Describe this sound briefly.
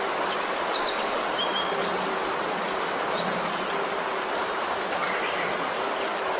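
Shallow stream flowing steadily over pebbles: a continuous rushing of water.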